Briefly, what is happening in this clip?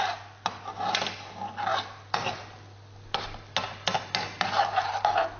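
A spoon stirring and scraping thick curry sauce and chicken pieces around a metal frying pan on the heat.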